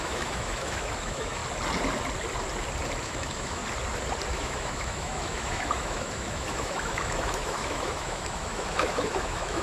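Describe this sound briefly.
Shallow river flowing over rocks, a steady rushing and burbling of water.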